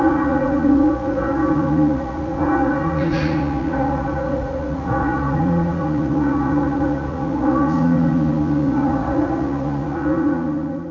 Berlin Bürknerstr., backyard window - distant sunday churchbells
07.12.2008 10:50, sunday church bells, winter morning
Berlin, Germany